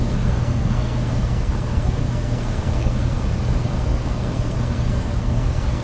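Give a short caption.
Steady low hum with an even background hiss: the recording's own background noise.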